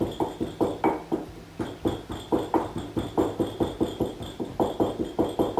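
Wooden pestle pounding in a glazed ceramic mortar, crushing fried garlic, spices and cloves into a majado: a run of sharp knocks, about three to four a second.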